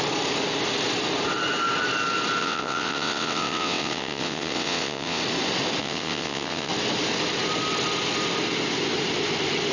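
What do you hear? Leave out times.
Boeing B-17 Flying Fortress's four Wright R-1820 Cyclone radial engines running as the bomber taxis past and away, a loud, steady engine noise.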